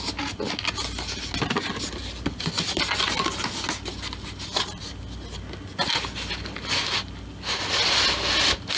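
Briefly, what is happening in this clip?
Cardboard packaging opened and handled by hand: box flaps and a cardboard insert rubbing and sliding, with scattered taps and a few sharp clicks.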